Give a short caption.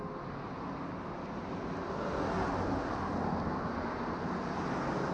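Motor vehicle running.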